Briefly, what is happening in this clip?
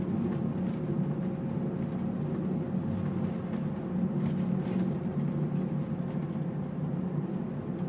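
Bus interior while driving.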